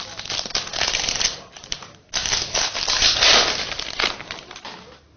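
Foil trading-card pack wrapper crinkling and tearing as it is ripped open by hand. The crackle comes in two spells, with a brief pause a little past one and a half seconds in, and the second spell is louder.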